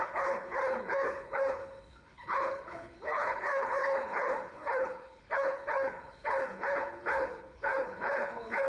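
Doberman barking hard and repeatedly, about twenty barks in quick runs of two to three a second with short pauses between the runs, agitated by a decoy waving a flag at it.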